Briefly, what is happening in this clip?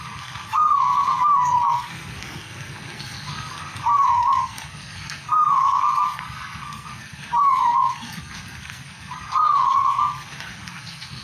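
Caged zebra dove (perkutut) cooing.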